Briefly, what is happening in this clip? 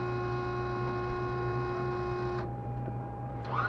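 Steady machine whine from jet aircraft on the flight line: several even tones over a low hum.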